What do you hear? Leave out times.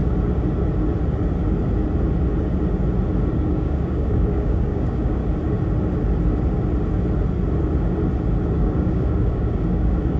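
Steady road noise of a car driving at speed through a road tunnel, heard from inside the car: a constant low rumble of tyres and engine.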